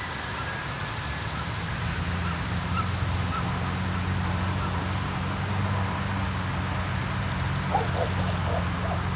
Poznan, Morasko, field road - third conversation
this is the third kind of cricket sounds i picked up on the same road. interesting that same animal uses so many different sounds within one area and time frame.